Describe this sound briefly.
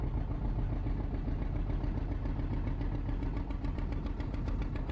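Small fishing boat's engine running steadily at idle.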